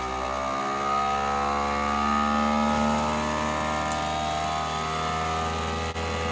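FoodSaver vacuum sealer's pump running steadily as it draws the air out of a bag, its pitch rising a little about one and a half seconds in as the bag pulls tight. It cuts off suddenly near the end.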